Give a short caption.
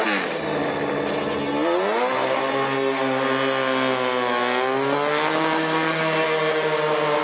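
Honda CBR Fireblade inline-four motorcycle engine powering a go-kart, revving hard as the kart drives.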